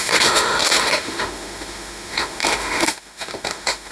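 Sharp plastic clicks and clatter from handling a multicooker's control board and its plastic front panel as they are fitted together: a quick flurry of clicks in the first second, then a few single clicks spaced apart.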